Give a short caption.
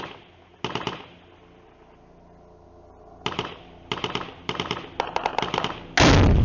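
Short bursts of automatic gunfire close by: two bursts.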